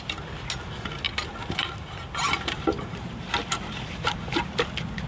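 Irregular light clicks and knocks of a bundle of cut wooden poles shifting and knocking together as a carrying strap is pulled tight around them and the bundle is lifted. The sharpest knock comes about one and a half seconds in.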